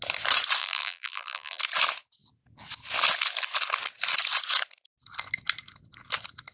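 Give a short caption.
Clear plastic packaging of a cup of jelly candies crinkling and crackling as it is handled, in a series of short rustling bursts.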